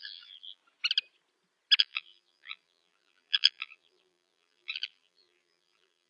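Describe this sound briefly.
Black-winged pratincole calling in flight.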